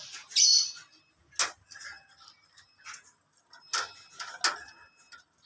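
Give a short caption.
Lovebirds calling: three loud, high-pitched squawks.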